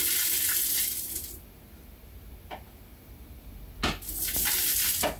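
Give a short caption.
Soy wax flakes being poured from a pitcher into a steel pouring pot on a scale: a dry rustling hiss in a few spurts.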